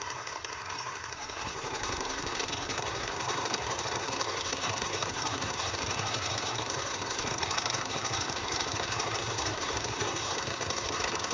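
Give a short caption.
Antique Krauss, Mohr & Co. toy hot air engine (c. 1899) running steadily with a fast mechanical clatter, driving a tin toy windmill by a belt.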